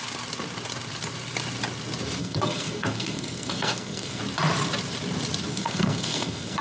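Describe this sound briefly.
Pancakes frying in nonstick pans, sizzling steadily, with frequent taps and scrapes of metal spatulas against the pans as they are worked and flipped.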